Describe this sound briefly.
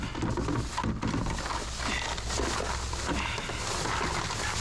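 Plastic bags and food packaging rustling and crinkling, with bottles and containers knocking and clattering as they are packed by hand into a clear plastic storage tote.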